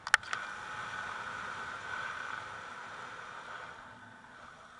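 Snowmobile running along a snow trail: a steady engine and track hum that fades as the sled slows. Sharp clicks come about a third of a second in.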